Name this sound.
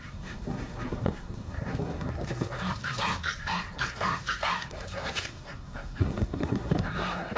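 geese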